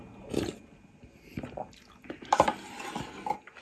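Eating noises from a mouthful of egg noodles: a few short bursts of chewing, the longest near the end.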